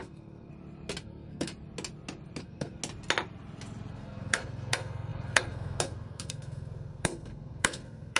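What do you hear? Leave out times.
Hand hammer striking a red-hot steel knife blade, forged from an old chainsaw, on a round steel post anvil; each blow is a sharp metallic clink.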